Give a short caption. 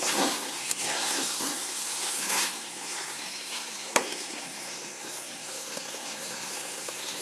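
Bhuna chicken masala sizzling and bubbling in a hot pan, a steady frying hiss.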